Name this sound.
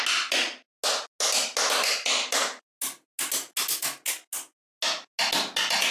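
magnetic balls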